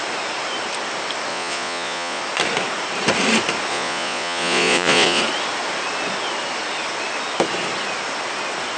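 Metal clicks and clacks of an Iwatani Junior Compact Burner being set up and a gas cassette canister fitted to it, the loudest clatter about four and a half seconds in as the canister goes into its connector, and a single click near the end. A steady hiss with faint chirps lies underneath.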